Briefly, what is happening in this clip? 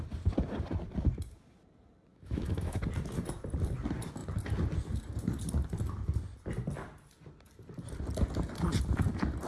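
An English Bulldog and a Jack Russell Terrier mix play-fighting.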